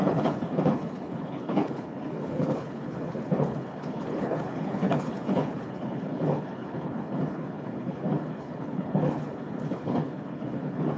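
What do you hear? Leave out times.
Limited express train running at speed, heard from inside the passenger car: a steady rumble of wheels on rail with frequent irregular knocks and clatters.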